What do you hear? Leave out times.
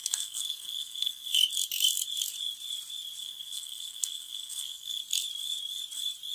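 Crickets stridulating.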